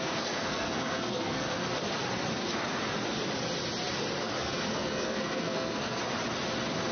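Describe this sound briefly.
Spring-winding lathe running as heavy round steel wire is cold wound into a large torsion spring.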